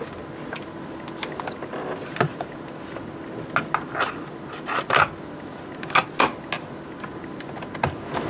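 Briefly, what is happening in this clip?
Scattered clicks and knocks of a hand handling a Sony microcassette recorder and pressing its buttons.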